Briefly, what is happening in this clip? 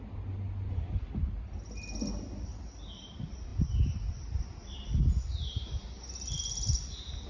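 Outdoor ambience.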